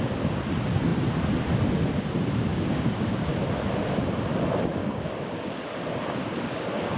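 Wind buffeting the microphone: a loud, uneven, deep rushing noise that flutters constantly.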